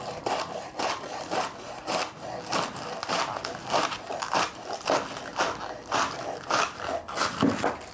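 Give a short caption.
Chef's knife chopping spring onions on a wooden chopping board.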